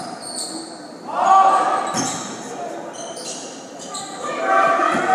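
A basketball game on a hardwood gym floor: the ball bouncing, sneakers squeaking and players' voices calling out, loudest about one and a half seconds in and again near the end.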